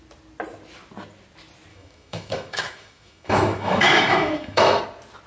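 A wooden spoon knocks and scrapes against a ceramic serving plate of pasta, with scattered light knocks, then a louder stretch of clattering and scraping from dish handling about three seconds in.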